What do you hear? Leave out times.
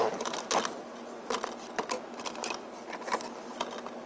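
Plastic multi-disc DVD case being handled.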